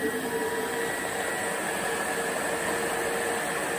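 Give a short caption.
LG CordZero cordless stick vacuum running with a steady whine.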